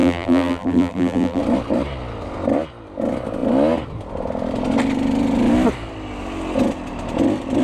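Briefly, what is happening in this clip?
Dirt bike engines idling and revving, the pitch rising and falling with repeated throttle blips, more than one engine running at once.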